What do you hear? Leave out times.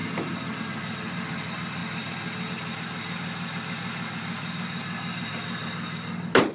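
1994 Pontiac Firebird's 3.4-litre V6 idling steadily.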